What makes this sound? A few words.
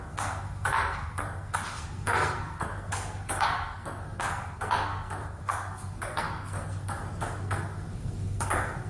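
table tennis ball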